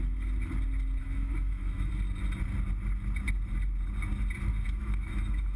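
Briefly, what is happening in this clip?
Race car engine heard from inside its stripped, roll-caged cockpit, suddenly loud as the car gets under way.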